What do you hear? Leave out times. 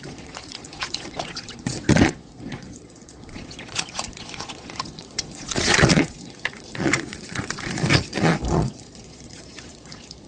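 Water dripping and splashing at irregular intervals as rinsed, split lobsters drain, with a few louder splashes.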